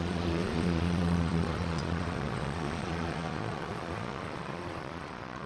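A motor vehicle engine running in the background with a steady hum, loudest in the first couple of seconds and then slowly fading away, with one small metallic click about two seconds in.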